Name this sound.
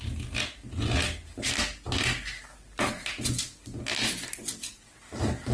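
sealer applicator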